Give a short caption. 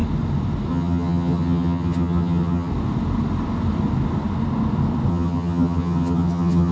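Steady low rumble of a road vehicle driving.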